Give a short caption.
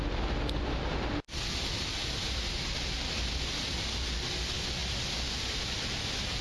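Steady rushing noise of wind on the microphone and water along the hull of a ferry underway, with a faint low hum.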